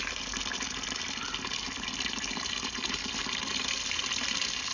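A thin stream of tap water pouring steadily into a plastic basin of water where chopped greens are being rinsed in a colander.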